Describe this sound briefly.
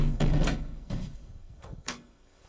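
Elevator doors being worked.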